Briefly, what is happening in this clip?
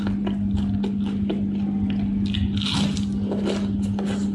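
Close-miked crunching and chewing of a crisp fried leafy vegetable fritter (bora).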